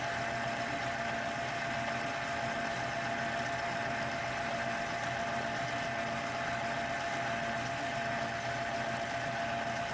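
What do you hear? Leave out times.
Milling machine running steadily, its small cutter cutting teeth into a brass contrate wheel for a carriage clock, with a constant whine over the motor's hum.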